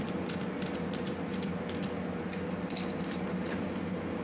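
Scattered small clicks and taps of a hand screwdriver and a plastic-and-wood mini drone frame being handled during assembly, a few coming close together a little past halfway, over a steady low hum.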